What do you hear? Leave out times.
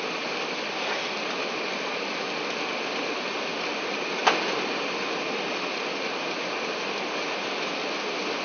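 Steady rushing cabin noise of an Airbus A380 on descent, heard from the upper deck: airflow and engine noise with a faint steady whine.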